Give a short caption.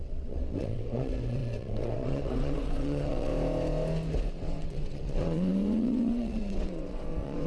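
Honda CRX engine heard from inside the cabin, revving up and falling back again and again as the car accelerates and slows through the cones.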